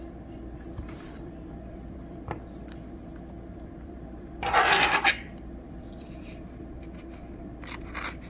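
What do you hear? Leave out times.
Small scissors cutting washi tape.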